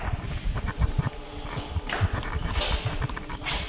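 Crackling and thumping noise from a faulty camera microphone: dense irregular clicks and low bumps throughout, with a few brief hissy swells around the middle.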